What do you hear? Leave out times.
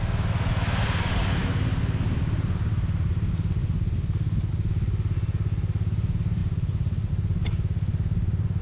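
Bajaj Dominar 400's single-cylinder engine and exhaust running steadily under way on a ride, a strong even low drone.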